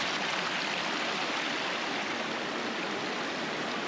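Glacier-fed mountain stream rushing and splashing over rocks: a steady, loud hiss of running water.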